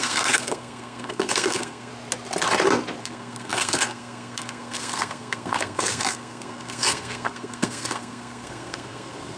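Metal spoon stirring and scooping damp, steaming potting soil in a disposable aluminium foil pan, with gritty scrapes of soil and crinkles of the foil in a run of uneven strokes, the loudest about two and a half seconds in, stopping shortly before the end.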